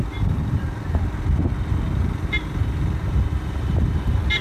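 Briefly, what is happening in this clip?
Wind buffeting the microphone of a moving motorcycle, over a low rumble.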